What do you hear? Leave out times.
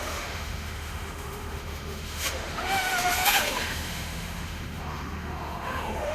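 WLtoys WL916 RC speedboat running flat out, its 4000kV brushless motor whining, the pitch wavering up and down as the hull hops. The 35 mm prop is too big and the boat is walking all over the water.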